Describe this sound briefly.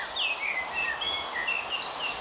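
Several songbirds chirping and singing, quick repeated high chirps and short warbling phrases, over a steady outdoor background hiss.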